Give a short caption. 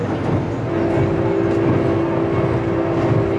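An EMD F59PH locomotive's horn sounds a chord in the long-long-short-long grade crossing pattern.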